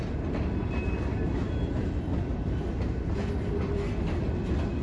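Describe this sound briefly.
Empty stone-train hopper cars rolling slowly past close by: a steady rumble and rattle of steel wheels on the rails, with short high wheel squeals now and then.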